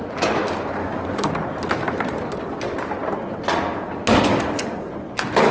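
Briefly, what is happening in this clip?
Foosball play on an Ullrich Sport table: irregular sharp clacks and thuds as the ball is struck and trapped by the rods' plastic players.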